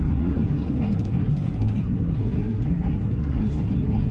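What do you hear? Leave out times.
Isuzu Erga Mio (PDG-LR234J2) city bus's diesel engine running under way, its pitch climbing and dropping several times as the bus accelerates and changes gear.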